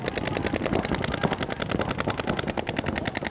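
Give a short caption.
Paintball markers firing rapidly and without a break: a steady, dense rattle of shots.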